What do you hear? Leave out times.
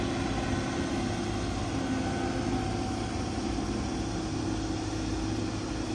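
Fiatagri 3350 AL combine harvester running steadily, its engine and threshing machinery droning.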